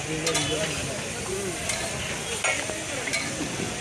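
A metal spatula scrapes and clanks on a large flat griddle (tawa) as fried rice is stirred and scooped into a bowl, over a steady frying sizzle. A few sharp clanks stand out, the loudest about two and a half seconds in.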